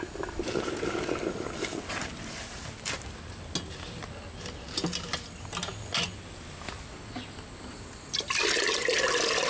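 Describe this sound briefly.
Scattered light knocks and clicks.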